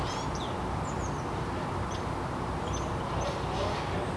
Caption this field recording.
The Poplars High Street Causey Street Linden Road, Cars bikes, and groups of schoolchildren pass, Rooftop woodpigeons chase, nod/bow, and tip in early courtship moves, Stained glass porch windows, soft blues and greys, A fan of dead ivy still clings, above the door of a front wall